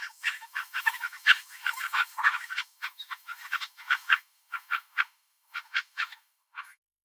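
Mallard ducks quacking: a quick run of short, overlapping quacks that thins out into spaced single quacks and stops abruptly about six and a half seconds in.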